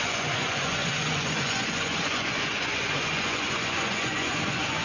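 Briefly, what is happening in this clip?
A bus engine idling steadily.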